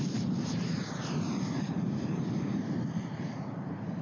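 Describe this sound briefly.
Electric ducted-fan jet model, a 90 mm WeMoTec Midi Evo fan driven by a HET 700-68 motor, running at high power with a steady high-pitched whine over a rushing air noise.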